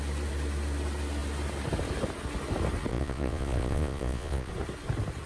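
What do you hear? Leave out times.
A 1935 Ford's flathead V8 idling steadily with the hood open.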